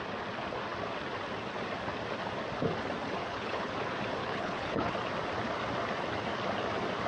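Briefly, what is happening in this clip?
Steady rush of a shallow stream flowing over rocks.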